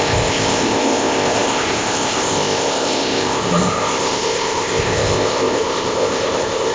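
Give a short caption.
Electric sheep-shearing handpiece running steadily as it cuts through a sheep's fleece, a continuous mechanical buzz with a steady hum.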